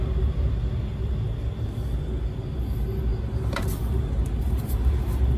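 Low, steady rumbling background noise with a faint hum, broken by one sharp click about three and a half seconds in.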